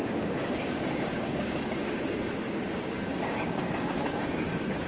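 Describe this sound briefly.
Freight cars of a passing BNSF mixed freight train rolling by: a loud, steady rumble of steel wheels on rail, with the wheels clicking over the rail joints.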